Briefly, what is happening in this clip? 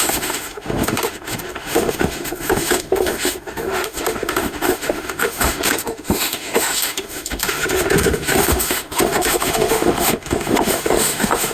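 A cardboard toy box being opened by hand: flaps and a paper insert scraping and rustling, with many irregular clicks and crinkles as the packaging and its clear plastic tray are handled.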